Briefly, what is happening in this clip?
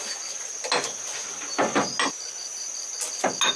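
A steady high insect drone running throughout.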